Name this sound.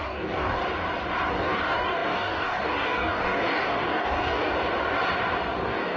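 airplane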